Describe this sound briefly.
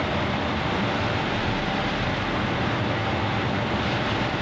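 Toyota Hilux 3.0 four-cylinder turbodiesel running on a chassis dynamometer, with its tyres spinning on the rollers: a loud, steady, even mechanical noise with no change in pitch or level.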